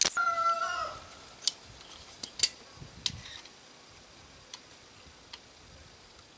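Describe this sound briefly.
Sharp clicks and light metal taps as a bent grille trim strip is pressed and levered with a small bar against a rolled spiked rubber mat on a wooden board.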